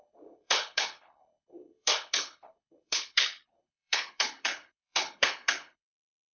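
Small metal magnetic balls clicking as they snap onto one another, in quick pairs and threes with a faint rattle of balls rolling between some of the clicks in the first half.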